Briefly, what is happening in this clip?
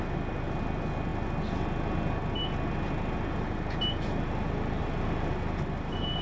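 Hino PA-KR234J1 city bus running, heard from inside: a steady drone of engine and road noise, with a few brief high-pitched beeps scattered through.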